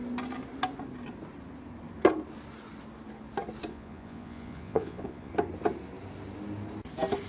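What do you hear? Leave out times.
About a dozen sharp, irregular knocks and clicks, some with a short ringing, over a steady low hum.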